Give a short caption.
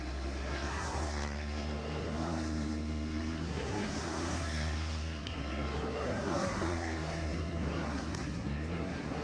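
Racing motorcycles passing one after another at speed, each engine note rising and falling in pitch as the bike goes by, with a steady low rumble underneath.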